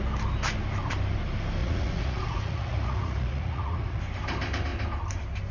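Wind rumbling on the microphone, with cloth rustling and a few sharp snaps and clicks as dried clothes are pulled off a clothesline, several of them together near the end.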